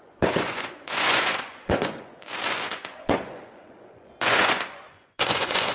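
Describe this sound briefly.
Consumer fireworks.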